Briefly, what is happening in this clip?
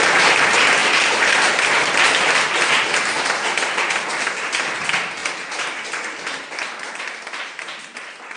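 Audience applauding, starting suddenly.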